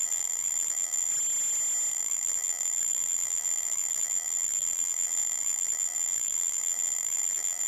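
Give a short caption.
A loud, steady high-pitched whine made of several fixed tones, without any change in pitch or level.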